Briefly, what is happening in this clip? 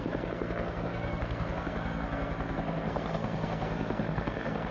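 Helicopter rotor beating rapidly over a steady engine drone, as the helicopter lifts a tower piece on its long-line rigging.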